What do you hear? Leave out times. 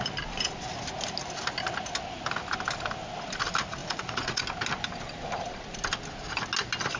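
Clay roof tiles clinking and clacking against each other as they are handled and laid onto the roof battens: a string of sharp, irregular clicks, some louder knocks among them.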